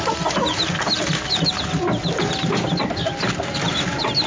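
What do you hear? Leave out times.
Serama bantam chicks peeping, a steady stream of short high cheeps from several birds.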